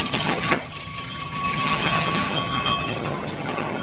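Two-man bobsled running past close by on the ice track, its steel runners giving a rolling, rail-like rumble. The rumble dips just before a second in, then carries on steadily.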